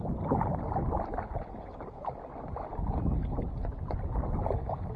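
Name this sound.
kayak paddle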